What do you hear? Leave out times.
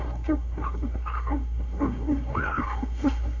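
Two-week-old Havanese puppies whimpering and squeaking in short, wavering cries.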